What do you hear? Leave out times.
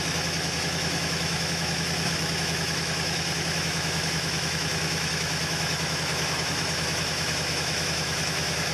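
2008 Toyota Tundra's 5.7-litre V8 idling steadily, heard close up from the open engine bay.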